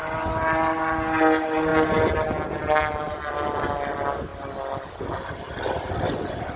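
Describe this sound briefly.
Aircraft flying past overhead: a loud, continuous engine drone of several tones, its pitch drifting and shifting as it goes by.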